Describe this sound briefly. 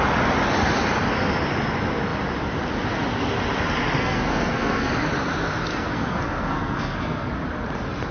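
Street traffic: a vehicle passing.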